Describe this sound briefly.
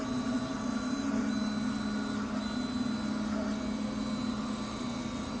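MINGDA MD16 industrial FDM 3D printer running a print: its stepper motors and cooling fans make a steady whirring hum, a few of its tones shifting and dropping in and out as the print head moves.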